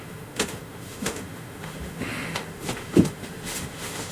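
Irregular sharp taps and knocks, a handful over a few seconds, the loudest about three seconds in.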